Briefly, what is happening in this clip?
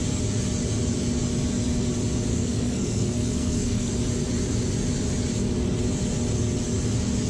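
Craftsman wood lathe running with a steady motor hum while a wooden handle blank is turned.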